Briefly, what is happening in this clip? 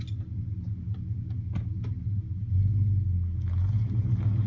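Ford F-150's 5.4-litre V8 with long-tube headers, X-pipe and Magnaflow dual exhaust: a low rumble.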